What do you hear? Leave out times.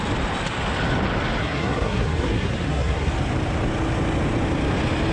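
390cc four-stroke kart engine running at speed, its note rising and falling again and again as the throttle is opened out of corners and lifted for braking, over a steady rushing noise.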